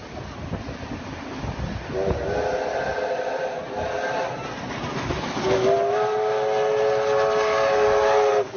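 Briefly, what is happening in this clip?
Steam locomotive 3642, a NSW C36-class 4-6-0, sounding its steam whistle.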